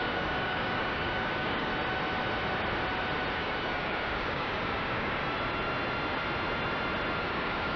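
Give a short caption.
RC model plane's motor and propeller, heard from the onboard camera: a loud, steady rush of air noise with a motor whine that steps up and down in pitch a few times as the throttle changes.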